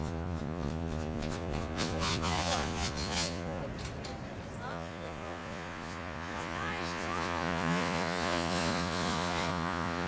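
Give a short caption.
Indistinct voices over outdoor street noise.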